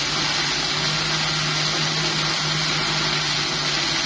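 Electric kitchen blender running steadily, puréeing chilies with shallots and tomatoes into a smooth sauce base.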